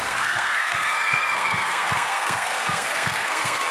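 Audience applauding the end of a dance routine, with a long call that rises and falls over the clapping in the first couple of seconds.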